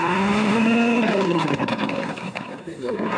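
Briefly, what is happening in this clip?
Small electric motor and gears of a toy RC car whining in repeated surges as it speeds up and slows down.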